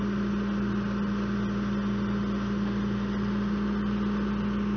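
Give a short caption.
John Deere 4045T four-cylinder turbo diesel engine of a 310SG backhoe running steadily with an even, unchanging hum.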